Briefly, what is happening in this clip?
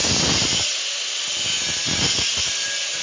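Angle grinder running with its abrasive disc against metal, a steady high hiss and whine.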